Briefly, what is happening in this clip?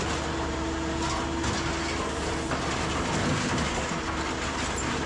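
Heavy scrap-handling machinery running steadily with a constant hum, with scrap metal scraping and knocking as it is worked.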